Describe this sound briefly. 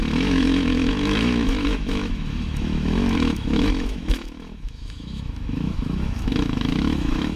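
Enduro dirtbike engine heard onboard, running hard under throttle with knocks and rattles from the bike.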